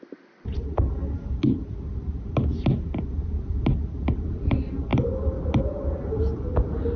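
Stylus tip tapping on a tablet's glass screen while drawing: irregular sharp clicks, about a dozen, over a low background noise that comes in under a second in.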